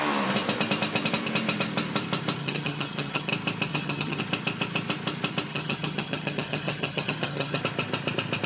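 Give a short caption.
Yamaha F1ZR's two-stroke engine running through a Creampie aftermarket exhaust.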